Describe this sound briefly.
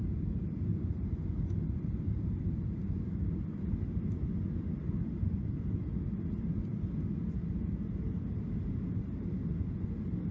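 Cabin sound of a Boeing 737 landing.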